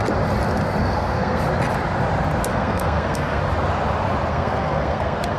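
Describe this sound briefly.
Steady background noise of road traffic, with a few light clicks scattered through it.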